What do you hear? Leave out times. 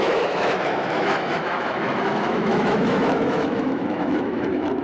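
USAF Thunderbirds F-16 Fighting Falcon jets flying over in formation.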